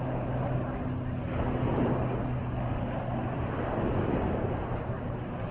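Steady low hum of a motorboat engine out on the water, fading out about halfway, over small waves washing onto the sandy shore.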